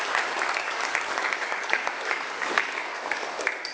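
Audience applauding, a dense patter of hand claps that thins and dies away near the end.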